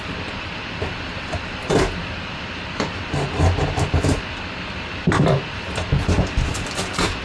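Long cardboard box being handled and opened with a knife: sharp knocks about one and a half, four and a half and six and a half seconds in, with smaller taps and scrapes of cardboard between.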